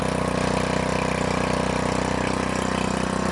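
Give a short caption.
Harbor Freight Predator 79cc single-cylinder four-stroke engine running steadily on a repowered MTD wheel edger.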